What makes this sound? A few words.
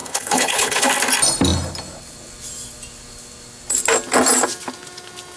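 torch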